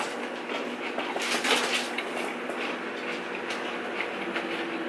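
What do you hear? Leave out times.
Close-miked eating: crisp crunches and mouth clicks from chewing raw carrots and fried onion rings, scattered and irregular, over a faint steady hum.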